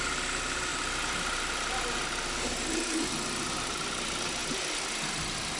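Hyundai Accent engine idling steadily with the A/C compressor engaged, the freshly repaired system now blowing cold.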